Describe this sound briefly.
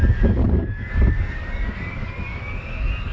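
The three General Electric turbofans of a McDonnell Douglas DC-10-30 are spooling up for takeoff. A whine rises steadily in pitch over a deep, continuous jet rumble.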